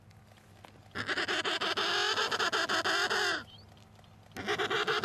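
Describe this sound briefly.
Emperor penguin calling.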